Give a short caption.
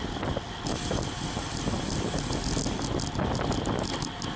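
Road bike coasting fast on asphalt: wind rushing over the handlebar camera's microphone and tyre noise, with the rear freehub ticking and an occasional knock from the road surface.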